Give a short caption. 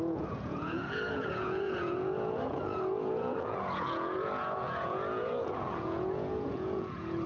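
Modified BMW M5 F10 with an Akrapovic exhaust doing donuts: its twin-turbo V8 revs rise and fall over and over against screeching tyres.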